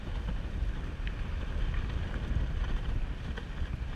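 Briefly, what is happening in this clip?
A dog sled's runners hissing steadily over snow as the dog team pulls it along, with wind rumbling on the microphone.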